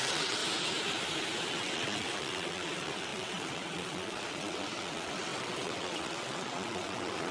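City traffic on a wet road: a steady hiss of car tyres on wet pavement, a little louder at the start as a car passes close by.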